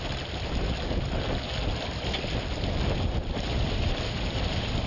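Wind buffeting the microphone over the steady rush and splash of water along the bow of a Columbia 30 sailboat heeled under sail.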